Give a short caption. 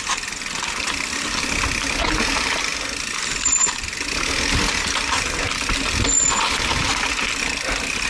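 Mountain bike riding down a dirt trail: a steady rumble of tyres on packed dirt and wind on the microphone, with a few sharp knocks from bumps.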